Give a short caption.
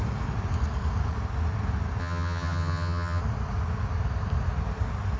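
Steady low rumble of outdoor background noise.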